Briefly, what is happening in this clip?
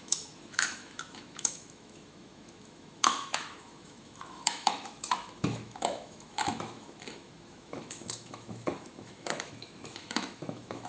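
Close-miked crunching and chewing of dry edible clay: sharp, crisp crackles as pieces are bitten off and ground between the teeth, with quieter wet chewing between bites.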